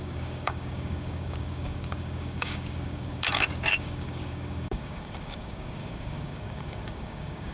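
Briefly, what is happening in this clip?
Small metal clicks and clinks of a stainless steel U-bolt and its backing plate being handled against a teak block.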